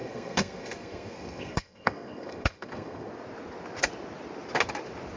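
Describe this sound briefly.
Irregular sharp snaps and knocks, about a dozen scattered across the stretch, over a steady background hiss: sticks and firewood being broken and handled to start a campfire.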